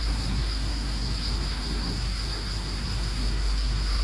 茅埔坑溪生態公園, 桃米巷, Nantou County - Early morning
Early morning, Bird calls, Insects called, The sound of water streams
12 August, ~05:00